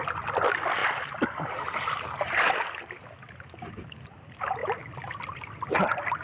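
Seawater splashing and sloshing close to a microphone held at the water's surface, in irregular louder surges with sharp splash spikes.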